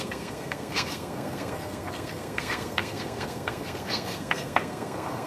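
Chalk writing on a chalkboard: faint, irregular taps and scratches of the chalk stick against the board.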